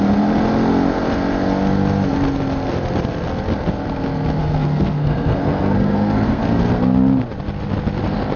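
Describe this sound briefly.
KTM LC8 V-twin motorcycle engine under way, revving up and dropping back again and again as the rider works the throttle and shifts gears through the bends.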